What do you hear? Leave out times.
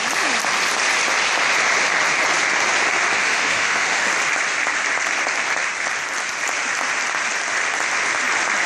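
Large audience applauding steadily and at length, without a break.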